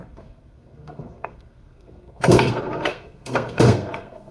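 Tabletop foosball game in play: faint clicks of the ball and plastic players, then two loud knocks with a short ring, about two and a half seconds in and again just under four seconds in.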